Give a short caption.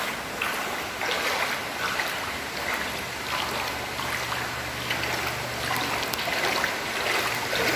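Floodwater rushing across a floor, with irregular splashing.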